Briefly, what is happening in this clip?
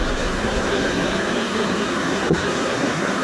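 Steady rushing of a shallow river riffle.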